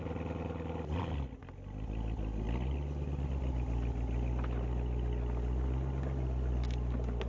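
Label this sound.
car engine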